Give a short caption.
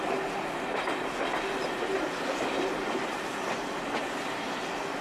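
Steam-hauled passenger train running, heard from an open carriage window: wheels clicking over rail joints over a steady rushing noise.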